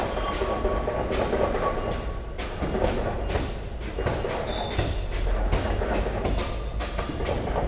from/behind window, Mladinska, Maribor, Slovenia - from/behind window
constructions on nearby roof, hammering of an old facade
5 September 2012, ~09:00